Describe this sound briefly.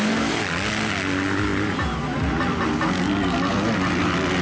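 Motocross dirt-bike engines racing, the pitch rising and falling over and over as the riders open the throttle, shift and brake through the turns.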